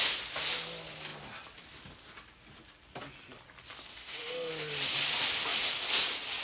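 Crinkling of a large plastic bag being handled, in two bouts, with two short low hums in between.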